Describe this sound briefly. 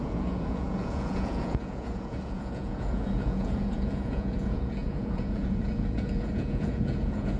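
Freight train of covered hopper cars rolling past on the yard track, the wheels clicking over the rail joints, over a steady low rumble and hum.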